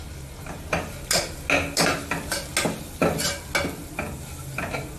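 Steel spoon stirring vegetables in a pressure cooker pot, scraping and clinking against the metal wall in a quick run of about three strikes a second that starts about a second in.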